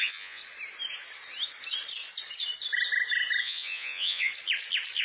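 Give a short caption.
Songbird singing.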